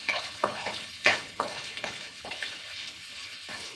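Spatula knocking and scraping against a non-stick frying pan while stirring curry leaves, garlic, green chillies and Maldive fish frying in oil, with a faint sizzle underneath. The knocks come irregularly, several a second, the loudest about a second in, thinning out in the second half.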